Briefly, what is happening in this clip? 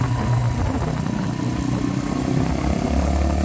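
Mutt Akita 125 motorcycle riding along, heard from the saddle: the 125 cc single-cylinder engine through a slash-cut exhaust repacked with glass fibre packing, which the owner thinks made it louder.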